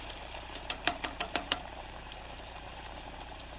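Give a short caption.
Chicken deep-frying in hot grease.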